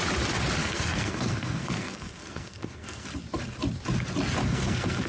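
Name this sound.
handling noise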